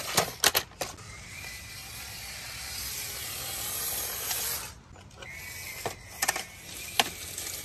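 Mini RC crawler driving over a corrugated plastic downspout extension and dry leaves: faint whine of its small electric motor and gears, rustling leaves, and a few sharp plastic clicks and knocks about half a second in and again around six and a half seconds in.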